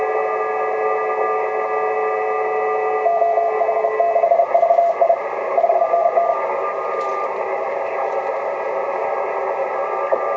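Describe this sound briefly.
Morse code (CW) signals heard through the receiver of a Yaesu FT-950 HF transceiver tuned to 28.035 MHz on the 10-metre band, over steady band hiss. Several signals sound at different pitches.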